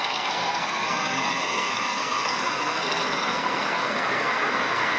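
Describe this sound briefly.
Scale RC model truck's sound module playing truck engine sound against a steady background hubbub.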